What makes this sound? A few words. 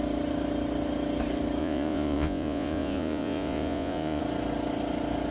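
machine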